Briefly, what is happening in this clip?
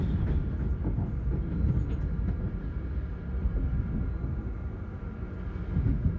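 Inside a Metrolink passenger coach in motion: the steady low rumble of the wheels on the track, with a steady hum of several pitches over it and a few short knocks along the way.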